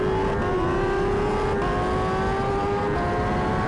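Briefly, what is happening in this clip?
Kawasaki ZX-10R's inline-four engine pulling hard at speed, heard from the rider's seat.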